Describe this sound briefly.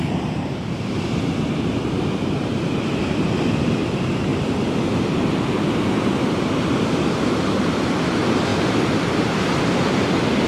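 Atlantic surf breaking and washing onto the beach in a steady wash of noise, with some wind on the microphone.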